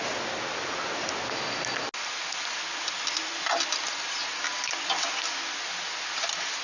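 A faint steady hiss with a scattered series of short, light clicks and taps. The strongest tap comes about five seconds in. The hiss drops abruptly about two seconds in.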